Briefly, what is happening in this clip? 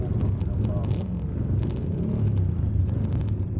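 Classic 500 cc racing motorcycles running on the starting grid, a steady low engine drone.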